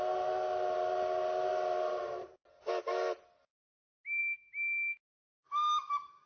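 Steam locomotive whistles. The first is South Simcoe Railway #136's chime whistle: a long blast of several notes sounding together, lasting about two and a half seconds, then two short blasts. After a pause, SNCF 231K8's whistle gives two short high-pitched toots, followed by a run of short, lower toots about once a second.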